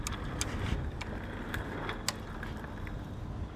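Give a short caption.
Small socket ratchet clicking in short irregular runs while spinning on and tightening steel serrated flange nuts, with light metal clinks of the socket on the nut. A low steady rumble lies underneath.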